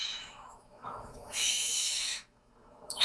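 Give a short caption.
Breaths of air hissing through a tracheostomy tube and its corrugated ventilator hose.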